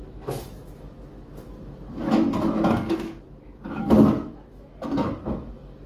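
Kitchen clatter as a frying pan and utensils are handled: a knock, then about a second of rattling and scraping, the loudest knock a little after the middle, and two more knocks soon after.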